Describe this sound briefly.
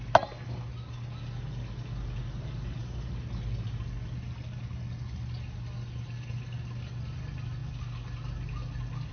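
Water trickling and dripping in an aquaponic system's bamboo NFT channels, over a steady low hum.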